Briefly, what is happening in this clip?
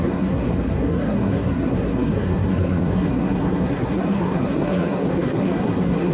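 Steady whirring hum of a running desktop computer's cooling fans.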